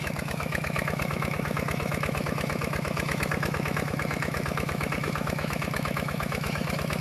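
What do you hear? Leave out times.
Kubota RT140 Plus walking tractor's single-cylinder diesel engine running steadily under load as it pulls a disc plough through wet soil, its firing pulses rapid and even.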